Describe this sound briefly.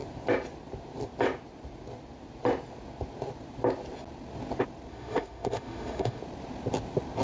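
Kitchen knife chopping a raw carrot on a cutting board.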